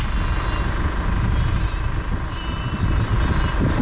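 Can-Am Defender side-by-side idling while stopped: a steady low engine rumble with a faint whine above it.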